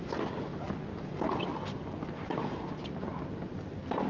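Tennis rally: the ball struck back and forth by rackets, four sharp pocks about a second apart.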